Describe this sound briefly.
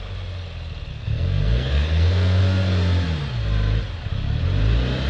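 Ural sidecar motorcycle's air-cooled flat-twin engine idling.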